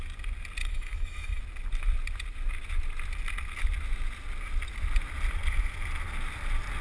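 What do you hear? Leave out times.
Mountain bike riding fast on a gravel road, heard through a helmet camera's microphone: low wind buffeting on the mic and the hiss and crunch of tyres on loose gravel, with scattered rattles and knocks.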